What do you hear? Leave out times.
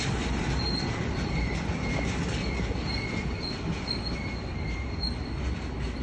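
Loaded open box wagons of a freight train rolling along steel rails.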